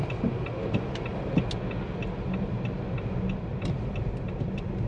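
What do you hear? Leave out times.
2023 Jeep Compass 1.5 e-Hybrid driving on a snowy road.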